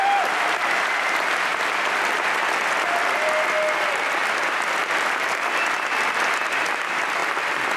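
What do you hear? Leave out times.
Large audience applauding steadily, with a few voices calling out over the clapping.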